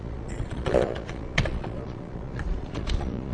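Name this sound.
computer keyboard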